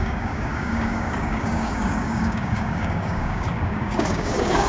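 Steady low rumble of road traffic and car engines outdoors, a little louder near the end.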